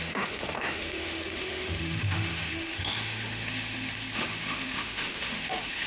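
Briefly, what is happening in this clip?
Fried rice and vegetables sizzling in a wok while a spatula stirs and tosses them, scraping and clinking against the pan many times over a steady frying hiss.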